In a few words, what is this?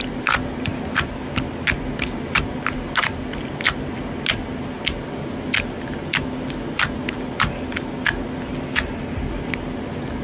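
slime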